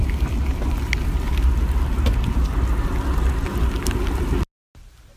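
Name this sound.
wind noise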